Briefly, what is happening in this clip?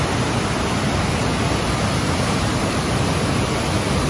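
White water pouring down a river waterfall and over rapids: a loud, steady rush of falling water.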